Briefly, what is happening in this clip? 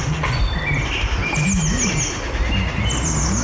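Birdsong.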